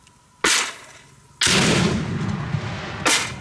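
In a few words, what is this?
grenade launcher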